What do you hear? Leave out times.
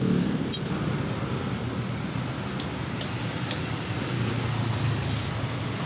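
Background road traffic: motor vehicle engines running and passing.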